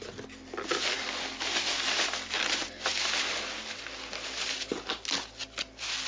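Clear plastic wrap crinkling and crackling as hands grip it and lift a wrapped box out of its foam packing.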